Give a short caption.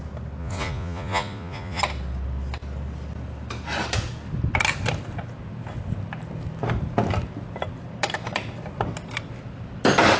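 Hand tools clicking, tapping and scraping against a 4R70W automatic transmission's aluminium case and valve-body linkage as it is taken apart.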